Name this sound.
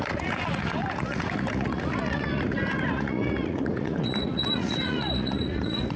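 crowd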